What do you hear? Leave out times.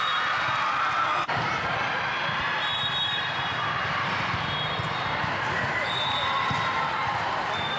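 Busy multi-court volleyball hall: many overlapping voices from players and spectators calling and chattering, with the knocks of volleyballs being hit and bouncing on the hard court. Short high squeaks recur throughout, from shoes on the court.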